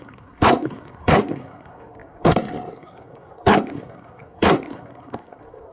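Ruger Security Six revolver fired double action: a string of shots a second or so apart, the first right at the start and five more following, each trailing off in a brief echo. A faint click comes shortly after the last shot.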